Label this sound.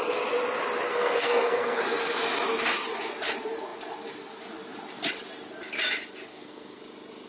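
paving blocks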